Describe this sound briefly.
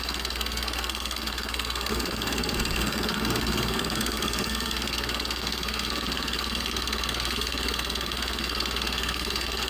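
Film projector running with a steady mechanical whirr and a constant low hum, the only sound on the track of a silent home movie.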